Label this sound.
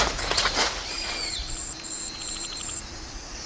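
rhinoceros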